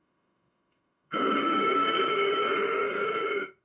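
A man's distorted low scream in the extreme-metal style: one held, rough growl of about two and a half seconds that starts and cuts off abruptly.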